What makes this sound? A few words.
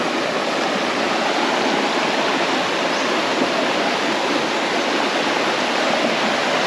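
creek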